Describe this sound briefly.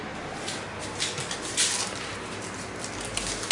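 A large cardboard box and its packing tape being pulled and torn open: irregular rustling, scraping and tearing, with a few louder scrapes.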